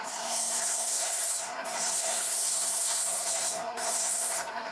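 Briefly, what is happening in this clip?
Wood lathe switched on, its motor running with a steady whine, while cloth-backed sandpaper is pressed against the spinning turned wooden column.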